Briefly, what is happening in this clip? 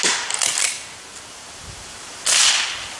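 FN Browning Trombone .22 pump-action rifle firing at cans.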